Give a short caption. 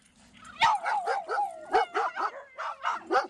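Dog barking and yipping in play, in quick strings of short, high, repeated calls.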